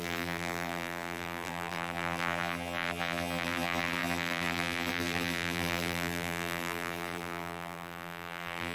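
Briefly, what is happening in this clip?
Heavy storm surf breaking on a pebble beach, each wave crashing in and washing back over the stones.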